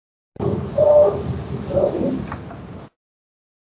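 A bird chirping in a quick run of about eight short high notes, roughly five a second, with fainter lower sounds beneath. The sound cuts in suddenly under a second in and cuts off just after three seconds.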